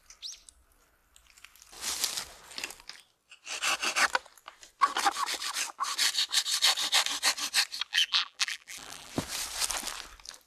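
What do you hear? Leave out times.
Hand saw cutting through the hinge wood between a felled persimmon trunk and its stump.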